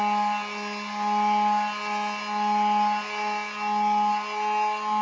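Electric palm sander running with a Scotch-Brite pad over rusty metal wetted with WD-40, scrubbing off rust. Its steady hum swells and dips as it is pushed back and forth. At the very end it is switched off and its pitch starts to fall as the motor winds down.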